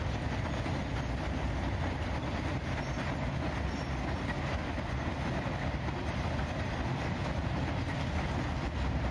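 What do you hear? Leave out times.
Freight wagons rolling past: a steady low rumble of steel wheels on the rails with repeated clicks as the wheels cross rail joints.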